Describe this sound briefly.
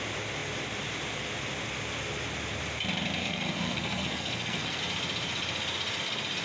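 Borewell drilling machine running with a steady, loud noisy rush.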